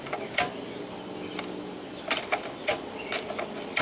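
Accumulator clearing crank of a Marchant XL pinwheel calculator being turned by hand, giving a handful of sharp metal clicks at uneven spacing, loudest about half a second in, near three seconds and near the end. The clearing mechanism only sort of works, while the rest of the machine is jammed.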